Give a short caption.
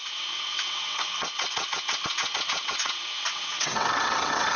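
MIG welder stitch-welding a replacement lower quarter patch panel on a 1973 Plymouth Duster: a short steady weld.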